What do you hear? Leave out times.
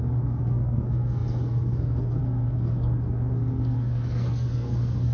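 A steady low hum with no other distinct sound.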